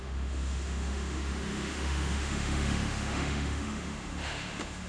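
A motor vehicle passing: a low engine rumble that swells, is loudest about two to three seconds in, and fades away.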